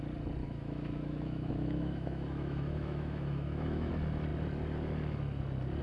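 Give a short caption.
Honda CRF230F's single-cylinder four-stroke engine running under way on a dirt trail, its pitch rising and falling as the throttle is worked.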